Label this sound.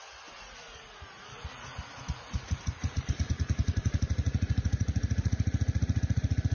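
lawn tractor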